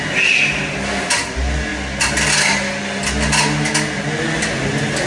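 Irregular sharp metallic clicks and taps of hand work on metal fittings, over a steady low hum.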